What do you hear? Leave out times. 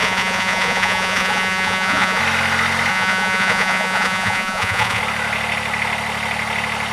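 Kubota BX1880 sub-compact tractor's three-cylinder diesel engine running at a steady speed, its pitch shifting slightly a couple of times.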